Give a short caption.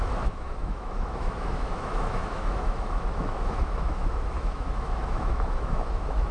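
Steady road and engine noise of a car driving slowly, heard from inside with wind rumbling on the microphone.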